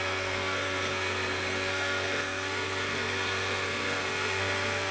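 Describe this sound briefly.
Small lawn mower petrol engine running steadily at high speed.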